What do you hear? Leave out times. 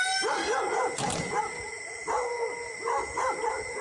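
Dog howling and barking in a run of calls, the first a falling howl.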